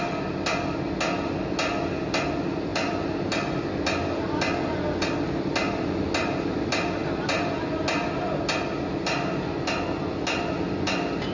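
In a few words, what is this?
hand tool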